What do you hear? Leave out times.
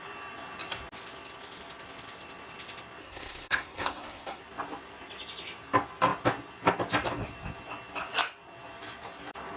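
Stick (arc) welding on a steel disc and tube.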